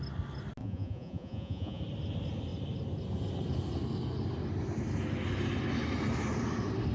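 An engine drone that grows steadily louder over a low rumble.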